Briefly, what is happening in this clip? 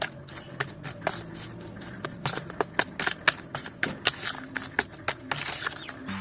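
Miniature trowel mixing cement powder and water in a stainless steel bowl: irregular scrapes and sharp clicks as the blade stirs the mortar and knocks against the bowl.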